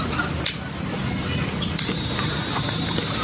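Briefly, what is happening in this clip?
A few sharp clicks over a steady low hum.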